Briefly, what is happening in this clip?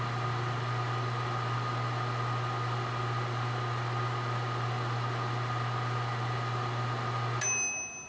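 Microwave oven running with a steady hum.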